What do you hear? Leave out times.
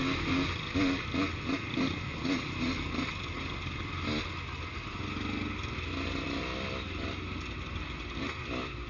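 Dirt bike engine running at low speed on a rough grass track.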